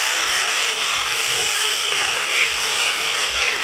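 Steady sizzling as ketchup and green seasoning hit hot browning, brown sugar caramelized in oil, in a large aluminium pot.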